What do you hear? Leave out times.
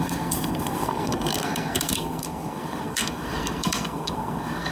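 Plastic LEGO bricks clicking as they are handled and pressed together.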